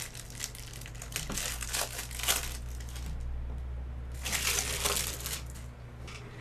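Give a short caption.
Plastic wrapper being torn open and crinkled off a stack of trading cards, in irregular rustling bursts with a few sharp clicks.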